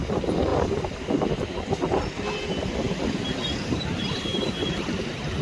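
Wind buffeting the microphone, a loud, gusty low rumble that flutters irregularly throughout.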